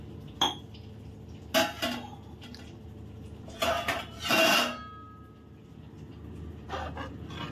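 Metal kitchen utensils clinking against a kadai: a few sharp clinks, the loudest about halfway through with a short metallic ring after it. Near the end a spatula knocks in the pan as stirring of the water and vegetables begins.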